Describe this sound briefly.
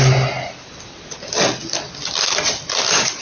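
Scissors cutting through a plaster cast: irregular crunching snips in short runs, the blades struggling with the hard plaster.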